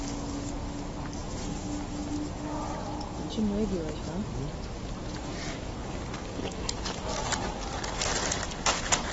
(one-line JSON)
{"title": "Berlin Wall of Sound, at former American Military Training Area 080909", "latitude": "52.40", "longitude": "13.31", "altitude": "44", "timezone": "Europe/Berlin"}